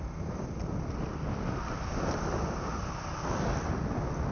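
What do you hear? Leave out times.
Wind buffeting the microphone over the steady running of a motor scooter's engine while riding.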